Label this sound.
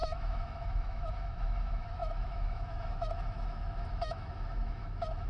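tracking receiver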